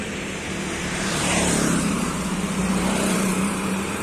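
Street traffic going by close to the microphone: a vehicle passes with a swell of engine and tyre noise that peaks and falls away about two seconds in, and a steady engine hum carries on under it.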